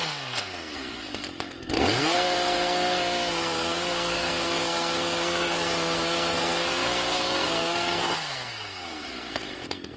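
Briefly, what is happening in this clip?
Husqvarna 181 SE two-stroke chainsaw cutting ash logs at full throttle in several bursts. The revs drop and climb again between cuts.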